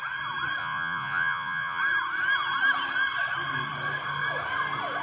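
Siren yelping: a fast, repeating up-and-down wail, with several sweeps overlapping.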